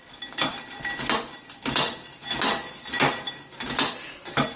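Metal spoon stirring crushed spicy chips in a ceramic bowl, clinking against the bowl in a steady rhythm, roughly three strikes every two seconds.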